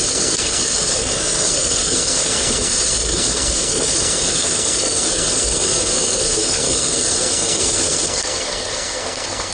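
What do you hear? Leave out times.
Pot of water at a rolling boil with whole sea cucumbers blanching in it, a steady bubbling hiss.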